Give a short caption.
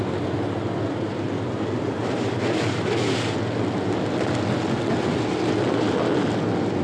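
A pack of dirt-track street stock race cars running past with their engines at speed.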